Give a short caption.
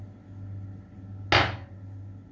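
Metal spoon knocking and clinking against a stainless steel saucepan as a thick nut paste is scraped off into hot caramel: a few light clinks.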